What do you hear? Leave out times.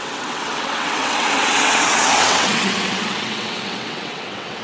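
An SUV driving past on a wet road.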